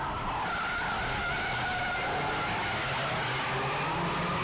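Several drift cars sliding together through a corner: engines running at high revs with wavering pitch as the drivers work the throttle, over the steady screech of tyres skidding.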